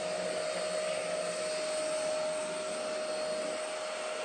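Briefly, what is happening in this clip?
Ash vacuum cleaner running steadily, its motor giving a constant whine over the rush of air, sucking ash out of a pellet boiler's ash pan and firebox.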